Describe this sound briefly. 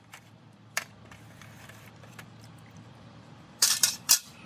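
Sharp metal clinks as pliers grip a rusty saw blade and knock it against a steel tray of liquid: a few single clicks early on.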